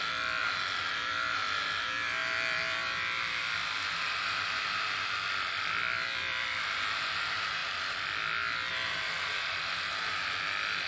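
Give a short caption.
Corded electric hair clippers running continuously as they cut hair, a steady buzz whose tone wavers slightly as they move over the head.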